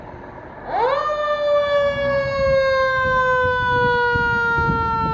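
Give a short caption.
1995 KME fire engine idling in its bay.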